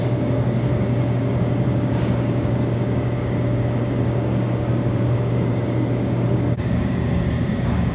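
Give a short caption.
Steady low machine hum of a grocery store's refrigerated display cases and ventilation, with a few faint clicks.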